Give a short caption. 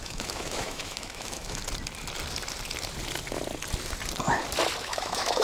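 A fishing keep net being drawn out of a river, with water pouring and sloshing out of the mesh.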